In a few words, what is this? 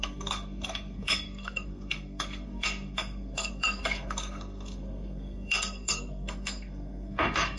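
spoon and bowl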